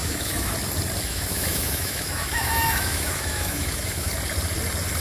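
A rooster crowing faintly about one and a half to two and a half seconds in, over a steady low rumble.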